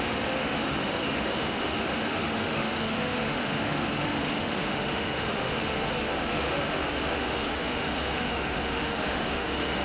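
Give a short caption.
Steady, loud running of a tugboat's marine diesel engines, an even mechanical din with a low hum, echoing in the enclosed engine room.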